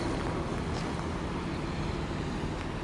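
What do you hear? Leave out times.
Nissan 300ZX Twin Turbo's 3.0-litre twin-turbo V6 running as the car rolls slowly over gravel, with stones crackling now and then under the tyres.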